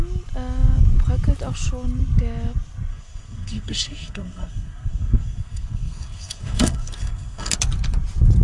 Johannesvorstadt, Erfurt, Deutschland - Die Nachtwanderer - Industrierohre
industrial pipes...walking and talking through the night...finding places and sounds...
wondering...remembering...